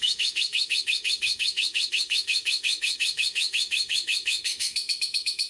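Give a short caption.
Lovebird calling.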